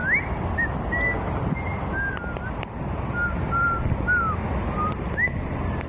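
Wind rumbling on the microphone, with a string of short, thin whistled notes scattered through it, some sliding up in pitch and some sliding down.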